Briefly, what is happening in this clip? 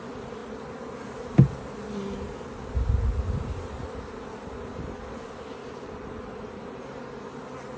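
A swarm of honeybees buzzing steadily around an opened hive.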